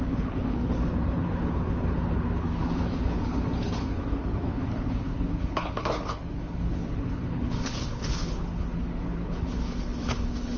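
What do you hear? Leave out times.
Steady low hum of commercial kitchen equipment, with scattered rustles and light clicks from gloved hands handling wrap paper, a pita and utensils.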